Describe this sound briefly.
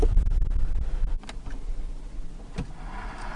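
Handling knocks and clicks.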